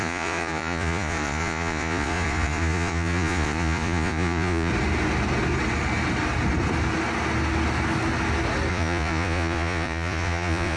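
Steady low engine drone mixed with city street traffic, with a brief louder rise about six and a half seconds in.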